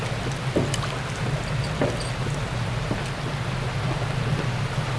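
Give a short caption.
Steady rain over a low steady rumble.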